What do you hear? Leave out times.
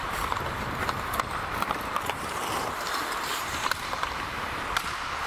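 Ice hockey play on the rink: a steady scrape and hiss of skate blades on the ice, broken by frequent sharp clicks and clacks of sticks and puck.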